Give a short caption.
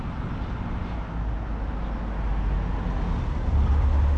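Road traffic on a city street: motor vehicles passing with a low rumble that swells several times.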